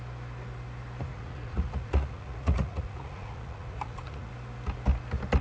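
Typing on a computer keyboard: irregular keystrokes starting about a second in, coming in quick clusters near the end, over a steady low hum.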